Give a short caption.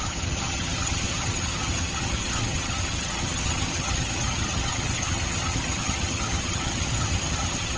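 Tractor engine running steadily under load, driving a belt-driven grain thresher whose drum and fans whir with it.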